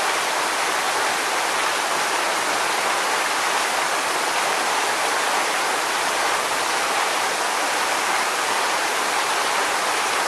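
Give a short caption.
Waterfall: falling water in a steady, unbroken rush, bright and hissy with little deep rumble.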